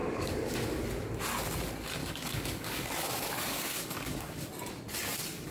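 Soft rustling and shuffling handling noises in a few short bursts, the longest about two and a half to three and a half seconds in.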